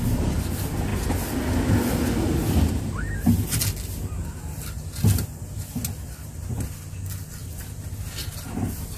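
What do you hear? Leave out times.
Steady low background rumble with scattered small knocks and clicks.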